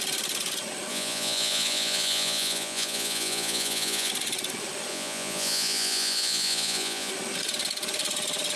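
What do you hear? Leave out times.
Wood lathe spinning a wooden blank while a hand-held turning tool cuts into it: a steady scraping hiss over the hum of the lathe.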